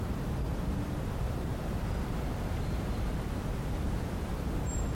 berlin, grunewald: friedhof grunewald-forst - the city, the country & me: grunewald forest cemetery
at the grave of christa päffgen (better known as "nico"), looks like a haunted place
stormy afternoon, trees swaying in the wind
the city, the country & me: august 25, 2013
Berlin, Germany